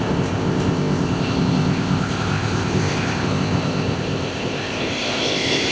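A steady low rumbling hum that holds at an even level.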